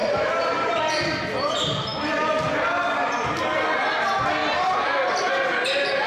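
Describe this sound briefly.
A basketball being dribbled and bounced on a hardwood gym floor amid indistinct shouts and chatter from players and spectators, all echoing in a large hall.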